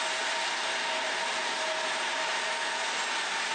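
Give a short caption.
CRJ-900's rear-mounted GE CF34 turbofans idling with a loud, steady jet whine over a rushing hiss.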